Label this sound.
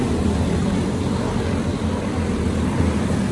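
go-kart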